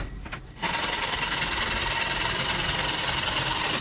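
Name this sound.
power tool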